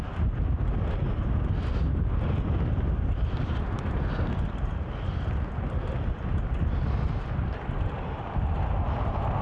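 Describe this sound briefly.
Steady wind buffeting the microphone over low engine and road rumble from a vehicle under way.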